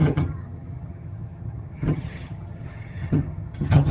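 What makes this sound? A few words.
pet door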